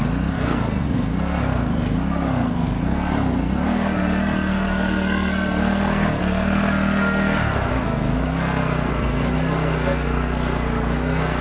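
Toyohama 3500i inverter generator's small petrol engine running just after its first start. Its speed wavers up and down for the first few seconds, then holds steady, dips briefly about eight seconds in, and settles.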